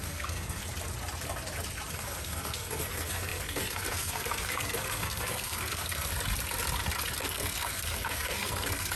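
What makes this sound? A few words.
fountain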